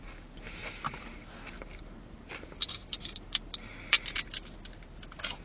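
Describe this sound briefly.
Close-up chewing of a crunchy fried onion ring.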